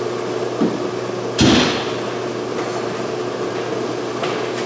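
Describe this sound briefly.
Four heavy metallic bangs from a fire tanker truck's doors being shut.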